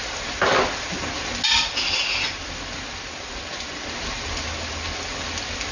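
A few sharp knocks and clinks of a glass jar of tomato sauce being handled, the loudest about one and a half seconds in with a brief ring after it, over a faint sizzle from chicken cooking in a deep stainless pan.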